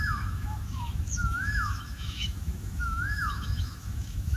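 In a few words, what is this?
bird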